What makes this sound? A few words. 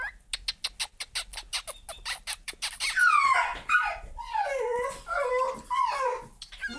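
pet animal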